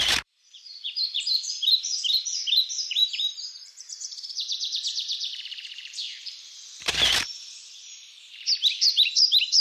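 Birds singing in runs of quick, high, falling chirps, with a faster rattling series of notes in the middle. A camera shutter clicks twice in quick succession near the start and once more about seven seconds in.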